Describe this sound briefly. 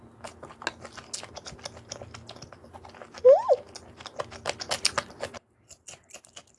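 Close-miked biting and chewing of basil-pesto-sauced fried chicken topped with tomato: a run of crisp crunches and clicks.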